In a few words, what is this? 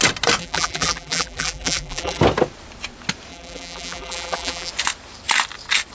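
cooking pot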